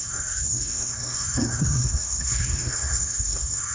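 Ford 3600 tractor engine running at idle as a low, uneven rumble, under a steady high-pitched drone of insects.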